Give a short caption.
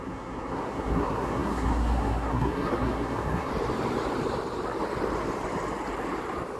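Steady din of road traffic passing close by, mixed with wind buffeting the phone's microphone.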